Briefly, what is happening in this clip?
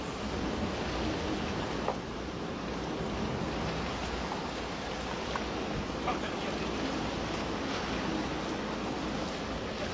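Steady rush of sea water and wind at sea.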